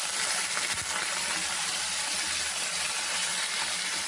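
Wet ground onion, garlic and ginger paste sizzling in hot oil in a nonstick pan as it is tipped in and stirred with a wooden spatula: a steady hiss with a few faint scrapes.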